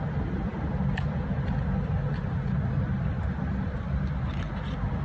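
A small cardboard box being opened by hand: a few faint clicks and taps from the packaging, over a steady low hum.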